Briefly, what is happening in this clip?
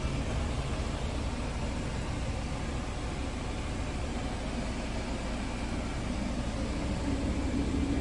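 Scania R tractor unit's diesel engine idling steadily, heard from inside the cab as a constant low rumble.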